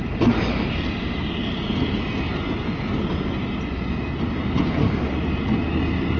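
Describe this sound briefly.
Diesel engine of a DAF XF 105 tipper semi-truck working on a gravel quarry road, growing louder as the truck comes up to and alongside the listener.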